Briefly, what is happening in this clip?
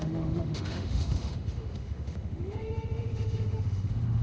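Steady low engine drone and road noise of a moving road vehicle, heard from on board.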